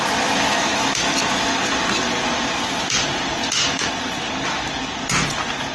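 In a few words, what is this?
forging hammer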